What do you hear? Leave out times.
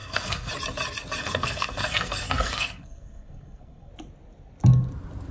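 Wire whisk beating thick batter in a ceramic bowl.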